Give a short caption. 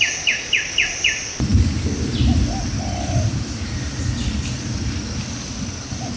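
Insects and birds calling: a steady high-pitched insect drone.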